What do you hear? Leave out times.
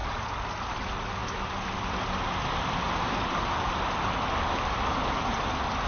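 Brook water running steadily over a small blocked waterfall.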